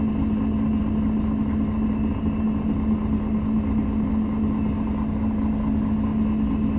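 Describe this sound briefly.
The diesel engine of a 2003 MAN NG 313 (A23) articulated city bus idling with a steady, unchanging hum, heard from inside the bus.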